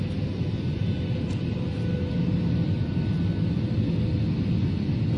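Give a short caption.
Steady cabin noise inside an airliner: a low rumble of engines and rushing air, with a faint steady hum above it.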